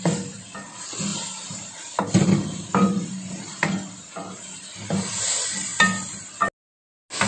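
Wooden spoon stirring frying onion and tomato masala in a metal pan: irregular knocks and scrapes of the spoon against the pan over a sizzle. Near the end the sound drops out for about half a second, then a steadier sizzle follows.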